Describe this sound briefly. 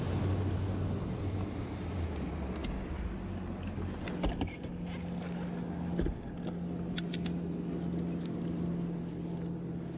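A bass boat's motor running with a steady hum, water and wind noise over it, and a few light clicks.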